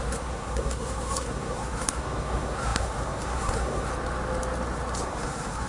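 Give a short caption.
Steady electrical hum with scattered light scratches and taps: house finch fledglings' claws shuffling and scrabbling on the nest box floor and walls.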